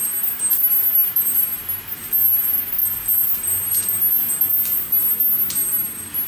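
Small hand-held metal chime on a cord, struck again and again, roughly once a second; each sharp ting is followed by very high ringing that hangs on between strikes.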